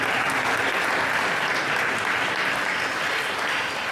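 Audience applauding, the clapping slowly tapering off.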